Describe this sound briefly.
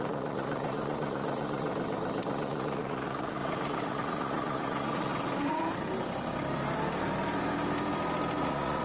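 TYM diesel tractor engine running steadily while grading, its pitch dropping and climbing back several times as the throttle and load change.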